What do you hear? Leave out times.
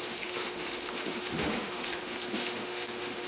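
Several puppies eating wet food together from a metal pan: a continuous busy wet lapping and smacking, full of small irregular ticks of tongues and teeth against the dish, with a couple of duller knocks.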